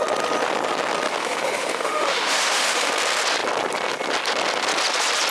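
Sped-up on-board audio from a fishing boat: a dense crackling hiss with no low end, swelling and fading every second or so.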